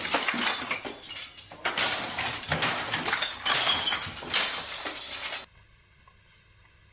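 Glass and household objects being smashed, with a rapid string of crashes and clattering impacts for about six seconds that then stops abruptly.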